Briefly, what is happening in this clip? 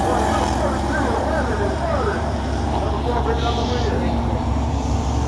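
Slingshot-class dirt-track race cars running in a pack around the oval.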